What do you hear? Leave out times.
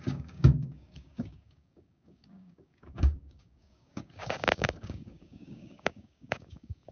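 Irregular rustling, clicking and knocking of things being handled at an open fridge and its plastic drawer.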